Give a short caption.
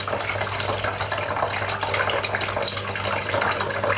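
Homemade tabletop water fountain running: thin streams pour from its spouts and splash steadily into the basin below. A steady low hum sits underneath.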